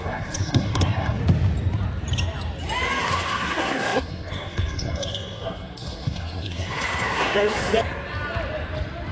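A basketball bouncing on a hardwood gym floor during live game play, with players' and spectators' voices calling out over it.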